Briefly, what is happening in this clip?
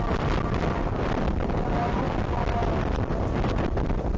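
Steady wind buffeting the microphone of a camera on a Honda Vario 125 scooter riding at speed: a heavy, even rumble with no breaks.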